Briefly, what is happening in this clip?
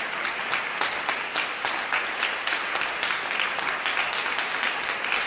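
Audience applauding steadily: dense, sustained clapping.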